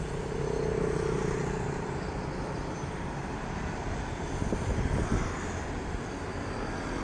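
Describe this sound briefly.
Street traffic on a wide road: motor scooters and cars pass steadily.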